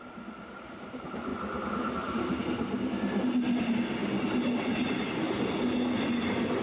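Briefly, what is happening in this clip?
Electric double-deck regional train passing close by at speed.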